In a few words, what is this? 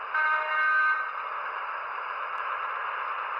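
model locomotive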